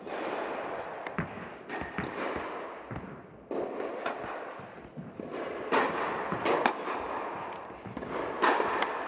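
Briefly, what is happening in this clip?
Tennis balls being struck by rackets and bouncing, sharp hits repeated throughout and echoing in a large indoor tennis hall, with people's voices in the background.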